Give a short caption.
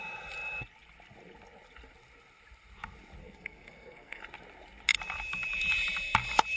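Underwater sound through a camera housing, typical of a scuba diver's regulator breathing.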